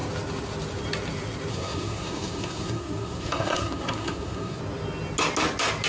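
Hot oil in a kadhai sizzling low and steady after a batch of deep-fried paneer comes out. Near the end there is a quick run of four or five sharp metal clinks as the wire spider strainer knocks against the plate and pan.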